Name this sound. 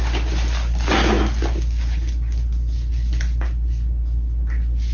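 bubble wrap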